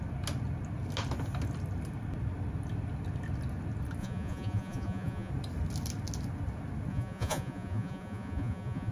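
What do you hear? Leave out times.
Cooking in a frying pan over a steady low rumble.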